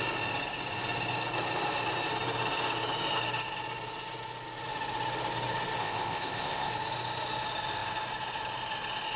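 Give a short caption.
Ryobi benchtop band saw running with a steady motor hum.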